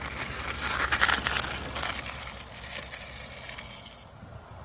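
Mountain bike tyres crunching over a gravelly dirt trail, with fine rattling and clicking from the bike, loudest about a second in and dying away near the end.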